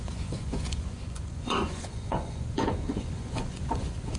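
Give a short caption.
Phillips screwdriver tightening the mounting screws of a range terminal block into the sheet-metal body: faint scattered clicks and scrapes of the tip working in the screw heads.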